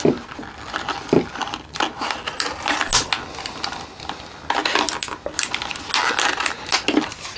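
Plastic blister pack with a cardboard backing crinkling and crackling as it is torn open by hand, with one sharp snap about two and a half seconds in.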